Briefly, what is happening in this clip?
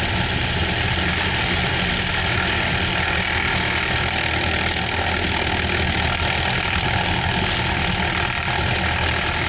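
Cessna 182H's six-cylinder Continental O-470 engine and propeller idling steadily on the ground.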